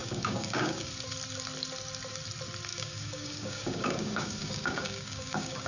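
Chopped onion sizzling as it fries in hot oil, with a spatula scraping and knocking against the pan in irregular strokes as it stirs.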